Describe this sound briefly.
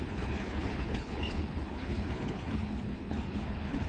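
Freight train cars rolling steadily past close by, steel wheels clacking over the rail joints.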